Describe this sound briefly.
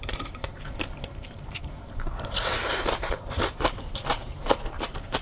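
Close-up chewing of crisp sea grapes, a dense run of tiny pops and clicks as the beads burst in the mouth.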